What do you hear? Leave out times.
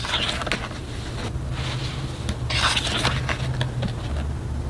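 Packaging handled by hand during an unboxing.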